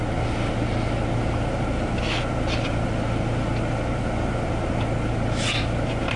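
Steady low hum inside a car cabin, with a few faint short rustles or ticks.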